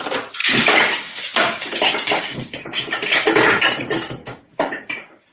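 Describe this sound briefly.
A cat in an epileptic seizure, thrashing on a tiled floor: a loud, dense clatter of claws and limbs scrabbling and knocking on hard surfaces.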